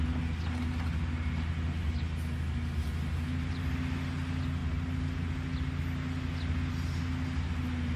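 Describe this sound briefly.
JCB tracked excavator's diesel engine running steadily under working load as the machine digs and swings, a low even hum with a few faint clicks and knocks on top.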